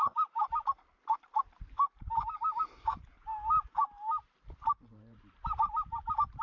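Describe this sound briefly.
Geese honking in quick overlapping runs of short calls, pausing briefly now and then.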